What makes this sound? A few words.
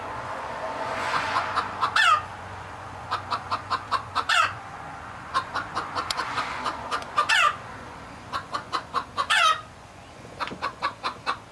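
chicken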